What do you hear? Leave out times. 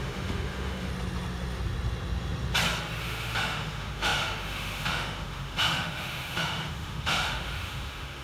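Diesel engine of a front-loader tractor running steadily.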